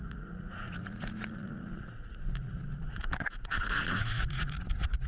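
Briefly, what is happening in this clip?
Nissan Frontier pickup's V6 engine revving up and falling back again and again as the truck drifts with wheelspin on snow-covered lake ice.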